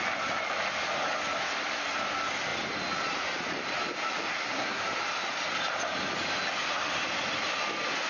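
Diesel engines of heavy earthmoving machines running: a wheel loader and a dump truck. Loose dirt and rock spill from the loader's bucket and the truck's raised bed.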